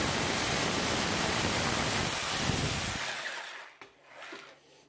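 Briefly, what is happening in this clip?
A few sharp clicks as a larger bit is locked into the SDS chuck.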